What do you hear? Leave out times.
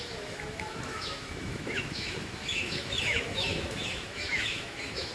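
Small birds chirping faintly.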